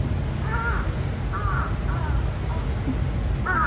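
Crows cawing: a run of short, hoarse caws, about four or five of them, the loudest near the end, over a steady low background rumble.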